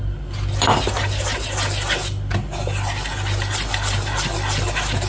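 Wire balloon whisk stirring whole-wheat flour into thick cake batter in a stainless steel bowl: a continuous scratchy rubbing with small ticks of the wires against the bowl, after one sharp tap about half a second in.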